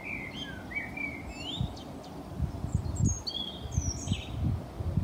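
Outdoor birdsong: a small songbird singing short, varied whistled phrases that slide up and down in pitch. Irregular low thumps against the microphone come in the second half and are the loudest sounds, at about three seconds and again near the end.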